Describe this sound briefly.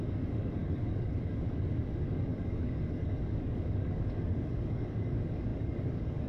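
Steady cabin noise of a Boeing 737-800 on approach, heard from a window seat beside the wing: a constant low rumble of engine and airflow with a thin steady whine from its CFM56-7B turbofans.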